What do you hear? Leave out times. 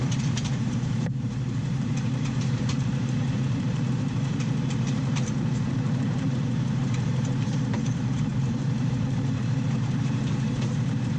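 Under-floor running noise of a diesel railcar in motion: a loud, steady low drone from the engine and running gear, mixed with wheels rolling on the rails and scattered sharp clicks.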